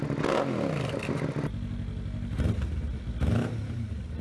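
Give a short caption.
Three sport motorcycles through aftermarket exhausts in turn. First a Yamaha R1's inline-four on a dyno.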